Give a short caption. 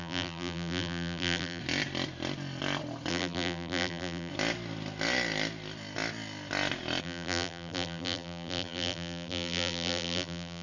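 Motorcycle engine revving hard and unevenly as it is ridden through flood water across the road, with irregular clattering throughout.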